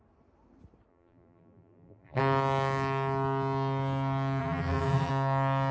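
Great Lakes freighter James R. Barker's deep ship's horn sounding one long blast. It starts suddenly about two seconds in, after a quiet stretch, and holds steady and loud.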